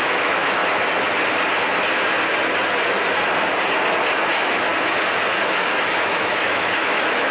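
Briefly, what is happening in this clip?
V-KOF wire stripping machine, its 3 kW electric motor driving the cutting blade and rollers, running steadily with a loud, even mechanical noise while thin scrap wire is fed through it.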